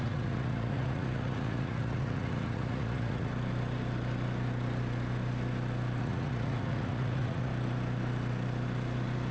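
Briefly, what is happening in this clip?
Snowblower's small gas engine running steadily.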